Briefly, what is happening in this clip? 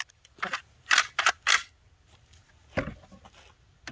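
Scattered metallic clicks and short rattles of cartridges being pressed one by one into a PPS43C pistol's magazine while the gun is handled, with a couple of heavier knocks.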